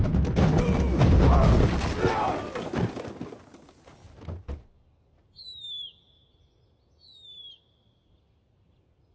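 Loud crashing and clattering of a collapsing wall of concrete blocks and bamboo screen, dying away over about four seconds with a last knock. Then a bird gives two short, high, falling chirps a second and a half apart.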